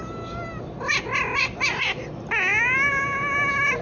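Tabby cat meowing: a rising meow, a quick run of four or five short meows, then one long drawn-out meow.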